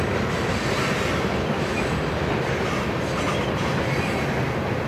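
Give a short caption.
Freight train cars rolling across a steel truss bridge.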